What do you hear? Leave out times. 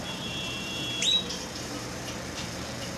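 Pet canaries calling.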